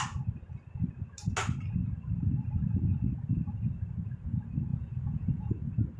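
Two short hissing swishes, one near the start and another about a second later, over a constant low rumbling handling noise. The noise is consistent with hands and hair moving close to the microphone.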